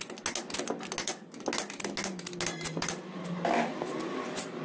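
A fast, irregular run of sharp clicks from work on a car wheel's bolts, then a single louder knock about three and a half seconds in.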